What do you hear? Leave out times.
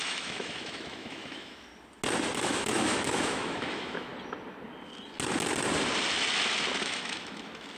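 Aerial firework shells bursting: a string of sharp bangs at uneven intervals, several in quick clusters, each trailing off slowly.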